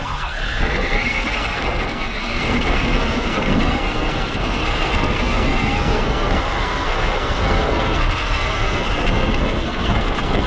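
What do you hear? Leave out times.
Onboard sound of a radio-controlled car being driven over gravel and grass: the motor and drivetrain whine, rising and falling with speed, over the crunch and rumble of the tyres.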